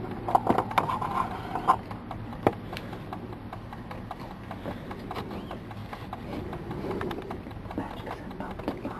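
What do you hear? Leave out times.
Badgers feeding on food scattered on the ground: faint crunching and clicking as they eat.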